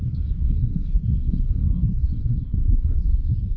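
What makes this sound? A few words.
wind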